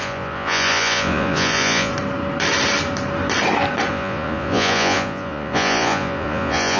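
Gasless flux-core MIG welding arc crackling in short bursts, about one a second, as thin hollow steel tube is stitch-welded in stages rather than in one long bead.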